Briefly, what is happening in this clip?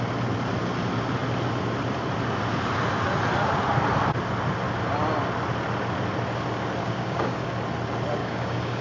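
A vehicle engine idling with a steady low hum under a constant hiss of road and traffic noise.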